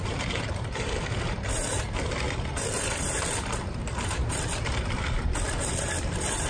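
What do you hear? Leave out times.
Bicycles rolling along a paved path: tyre noise with frequent small rattles and scrapes over a low steady rumble.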